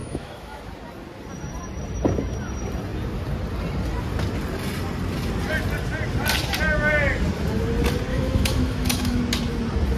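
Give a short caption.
Busy street ambience: a steady low traffic rumble with people talking nearby.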